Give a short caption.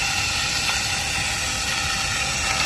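Electric motors and gearboxes of a Huina RC excavator whining steadily as the arm, bucket and tracks move, with a gritty gear rattle. The whine stops and starts abruptly several times.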